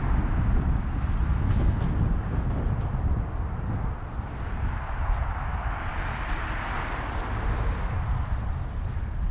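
Wind rumbling on the microphone of a moving bicycle, over road traffic; a car's tyre and engine noise swells and fades about five and a half to seven and a half seconds in.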